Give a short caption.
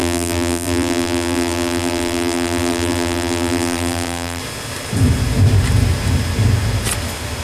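Steady mechanical room hum with one low steady tone, the same hum that lies under the narration.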